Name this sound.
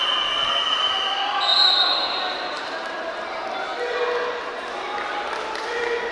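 crowd voices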